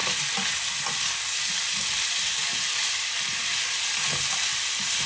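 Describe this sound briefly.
Chicken feet sizzling in a nonstick frying pan as they are stir-fried, with a spatula scraping and tapping against the pan.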